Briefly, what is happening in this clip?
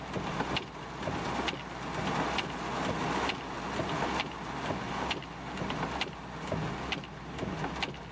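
Heavy thunderstorm rain pelting a car's roof and windshield, heard from inside the cabin as a dense, loud patter of drops, with the windshield wipers sweeping the glass.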